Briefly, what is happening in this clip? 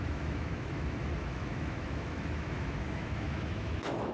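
Steady loud rushing noise of an indoor shooting range's ventilation, with a few faint clicks.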